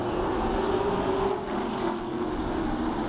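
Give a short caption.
Short-track stock car engines running at racing speed around an oval, rising and falling in pitch as the cars accelerate on the straights and lift for the turns. A few louder swells mark cars passing close by.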